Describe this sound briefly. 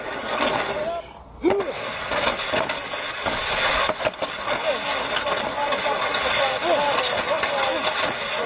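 Steel push-sled (prowler) skids scraping and grinding continuously over asphalt as the sled is driven along.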